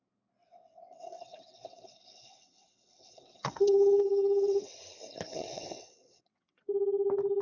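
Ringback tone of an outgoing phone call: a loud steady low tone about a second long, heard twice about three seconds apart. Before it comes a couple of seconds of softer hissy noise.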